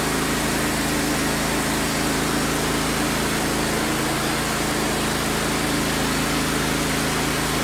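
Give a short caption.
Wood-Mizer LT15 band sawmill running steadily at speed while its band blade is pushed through a log.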